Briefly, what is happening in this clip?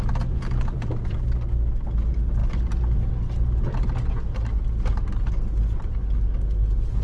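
4x4 vehicle driving, with a steady low engine and road rumble and scattered knocks and rattles.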